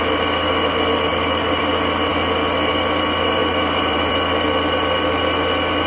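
A steady, even hum with a faint hiss behind it, unchanging throughout.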